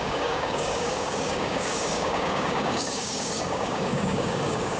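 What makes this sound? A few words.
freight train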